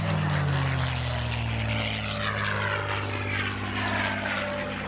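North American P-51D Mustang's V-12 Merlin engine during a low pass: a loud, steady propeller-engine drone whose pitch falls in the first second as the fighter goes by, then holds lower as it climbs away.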